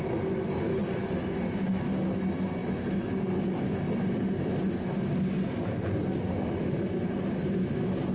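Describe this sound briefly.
Moving passenger train running along the track: a steady rumble of wheels on the rails with a constant low drone.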